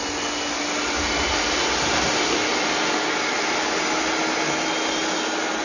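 Four robot vacuums (dSer 23T, iLife A4s Pro, Pure Clean and Yeedi K600) running together: a steady motor and brush whir with an even hum underneath.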